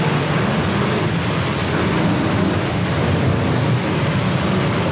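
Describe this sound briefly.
Several demolition derby cars' engines running and revving together in a loud, continuous din, the pitch rising and falling as drivers throttle up to ram one another.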